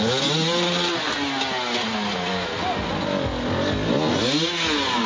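Hard-enduro dirt bike engines revving as riders push through a muddy water pit. The pitch swells up and falls back twice.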